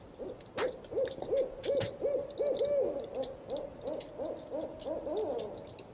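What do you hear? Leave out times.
An owl hooting.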